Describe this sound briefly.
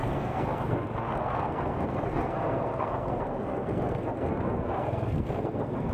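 Engine of a moving road vehicle running steadily, with road and wind noise on the microphone.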